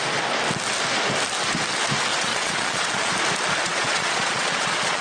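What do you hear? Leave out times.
A large stadium crowd of football supporters clapping in unison above their heads: dense, loud massed clapping with crowd noise.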